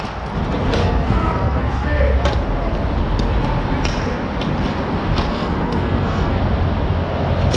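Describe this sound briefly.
Street hockey play: sticks clack against the orange plastic ball and the plastic sport-tile floor in scattered sharp clicks.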